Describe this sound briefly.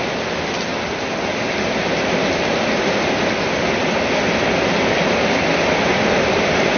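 Steady rain falling and splashing on a wet concrete yard and the leaves of potted plants.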